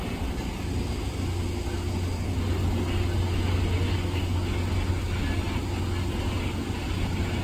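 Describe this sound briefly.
Steady low rumble of a Union Pacific diesel locomotive's engine running.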